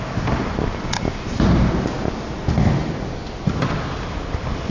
Soundscapes > Urban
Berlin - museum walk
I recorded this while visiting Berlin in 2022 on a Zoom field recorder. This was recorded while walking in a museum in Berlin.